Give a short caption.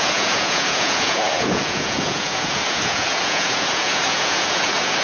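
Thunderstorm rain and gusting wind.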